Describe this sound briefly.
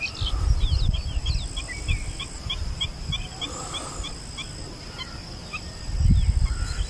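Many birds chirping and calling in quick short notes, with wind rumbling on the microphone in gusts.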